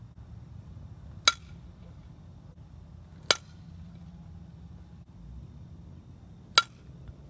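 A fastpitch softball bat hitting pitched softballs three times, each contact a single sharp crack with a brief ring, spaced a few seconds apart.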